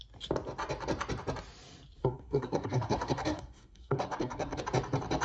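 Round metal coin-style scratcher scraping the coating off a paper scratch-off lottery ticket in rapid back-and-forth strokes. It comes in three runs, with short pauses about one and a half seconds in and about three and a half seconds in.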